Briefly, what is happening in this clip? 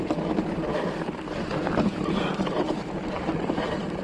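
Mountain bike riding down a rough dirt singletrack: the tyres rumble over dirt and stones while the bike rattles and knocks over bumps.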